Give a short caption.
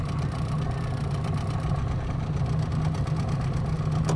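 Small outboard motor on an aluminium dinghy running steadily at low throttle.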